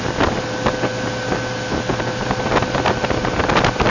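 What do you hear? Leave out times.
Motorboat engine running steadily at towing speed, under the rush of the churning wake and wind buffeting the microphone, which swells louder several times.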